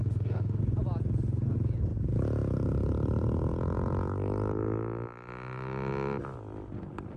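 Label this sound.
motorcycle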